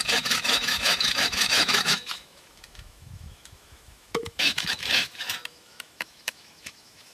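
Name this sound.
axe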